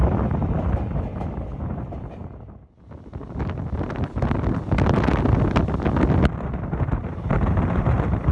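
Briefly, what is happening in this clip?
Indian Railways sleeper coach running at speed, heard at its open doorway: wheels clattering over the rails under heavy wind on the microphone.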